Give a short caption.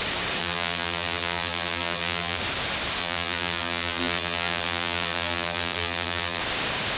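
Shortwave AM reception of the CNR1 jammer on 13020 kHz giving the top-of-hour time pips.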